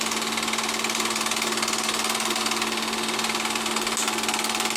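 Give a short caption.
Home-movie film projector running: a steady motor hum over the fast, even clatter of the film-advance mechanism.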